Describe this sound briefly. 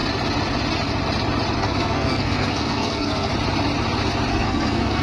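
Homemade engine-driven circular sawmill running steadily, its large blade ripping teak logs lengthwise now and then, with the cutting noise rising and easing as the wood is fed through.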